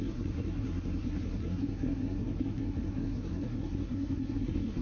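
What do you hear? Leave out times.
2010 Kawasaki ZX-6R inline-four idling steadily through an aftermarket HP Corse exhaust.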